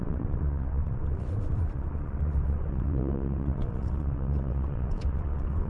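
Steady low rumble of wind on the microphone, with faint light clicks scattered through it.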